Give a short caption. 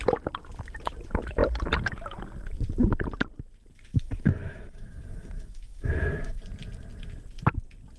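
Underwater noise heard through a camera housing on a breath-hold spearfishing dive: water moving past the camera in uneven surges, with scattered clicks, knocks and gurgles.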